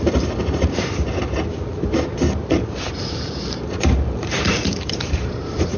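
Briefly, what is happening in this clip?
Pen scratching on paper as lines and lettering are drawn, with a few sharp clicks.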